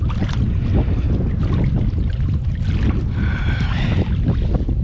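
Wind buffeting the microphone over water sloshing and splashing as a person wades deeper than waist-high through a lake. About three and a half seconds in there is a brief high-pitched tonal sound lasting under a second.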